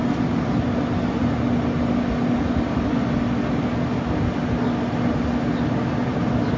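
Steady hum of a Pit Boss Whiskey Still vertical pellet smoker's fan running while the smoker holds its cooking heat, with one constant low tone.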